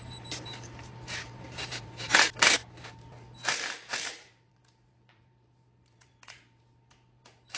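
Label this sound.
cordless drill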